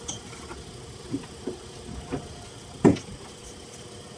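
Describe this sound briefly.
Scattered plastic knocks and clicks as a Toyota Innova's tail-lamp housing is handled and pushed back into its place in the car body.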